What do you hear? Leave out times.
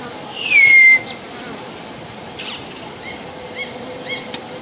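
Wild birds calling.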